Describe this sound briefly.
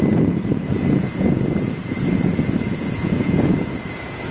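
Delta Airbus A320-family jet airliner on final approach to landing, its engines at approach power giving a steady rumble with a high fan whine.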